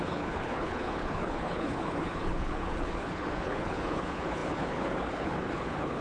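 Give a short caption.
Dense motorway traffic with cars and lorries passing continuously, their engine tones slowly rising and falling. A couple of brief knocks stand out.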